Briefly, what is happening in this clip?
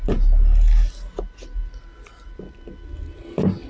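A pointed tool tapping and scraping at the plastic shrink-wrap on a smartphone box to break the film: scattered sharp clicks.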